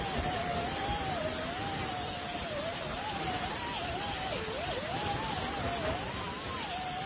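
3-inch grinder with a Roloc disc grinding down damaged fiberglass: a steady hiss under a whine whose pitch wavers up and down as the disc is pressed into the work.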